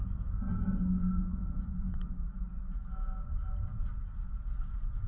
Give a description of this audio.
very windy day. contact mics on water ski tower support wires